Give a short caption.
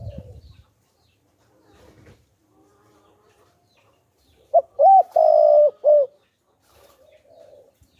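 Spotted dove cooing.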